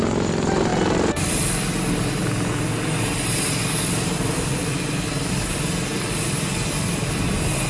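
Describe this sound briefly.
CV-22 Osprey tilt-rotor aircraft flying overhead: the steady, heavy rotor noise of their proprotors and turboshaft engines.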